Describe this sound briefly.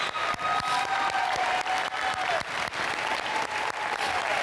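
Congregation applauding: dense, continuous clapping from a large audience.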